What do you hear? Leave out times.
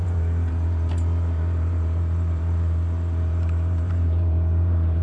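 A sailboat's auxiliary engine running at a steady speed while the boat motors with its mainsail down: a constant low hum with no change in pitch.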